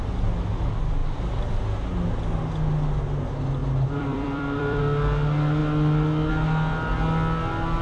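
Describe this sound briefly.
Spec Miata race car's four-cylinder engine heard from inside the cabin over road noise.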